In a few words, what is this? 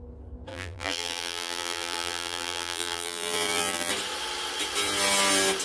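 angle grinder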